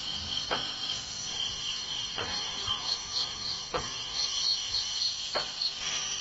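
Night insects, crickets, chirping steadily in high pulsing trills, with faint sharp clicks about every second and a half.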